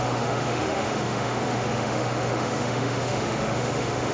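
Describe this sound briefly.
FDJP-24 walk-behind laser screed with hydraulic drive running steadily as it levels fresh concrete, a constant low engine hum under loud hiss.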